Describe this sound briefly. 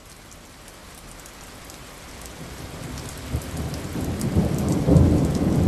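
Thunderstorm.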